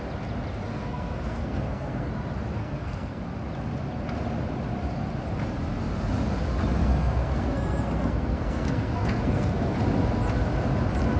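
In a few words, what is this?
locomotive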